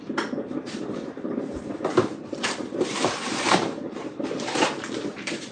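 A plastic zip-top bag rustling and crinkling as it is handled, with scattered clicks and knocks; the crinkling is loudest around the middle.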